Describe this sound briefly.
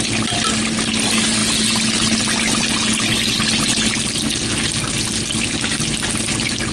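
Whiting fillets deep-frying in hot oil in a stainless steel pot: a steady bubbling crackle.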